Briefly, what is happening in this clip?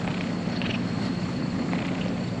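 Cats purring steadily, close up, with a few short sharp clicks over the purr.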